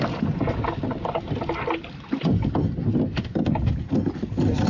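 Water splashing at the side of a small fishing boat as a hooked dogfish shark is pulled out of the sea and over the gunwale, with irregular knocks and clatters on the boat.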